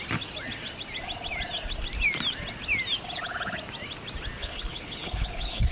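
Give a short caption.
Several wild birds calling in the bush.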